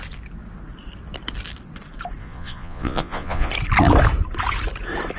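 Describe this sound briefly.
Handling noises of a hooked snapper being held and the hook worked out.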